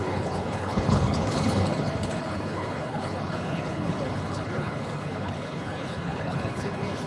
Trams, bikers, skaters.
Tech Note : Sony PCM-D100 internal microphones, wide position.
19 September, ~14:00